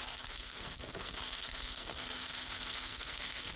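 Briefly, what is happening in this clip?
Breaded beef top-round cutlet (chicken fried steak) sizzling as it shallow-fries half submerged in hot oil with butter.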